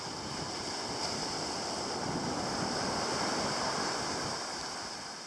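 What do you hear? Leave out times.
Ocean surf breaking and washing up a sandy beach, swelling and ebbing, with wind buffeting the microphone.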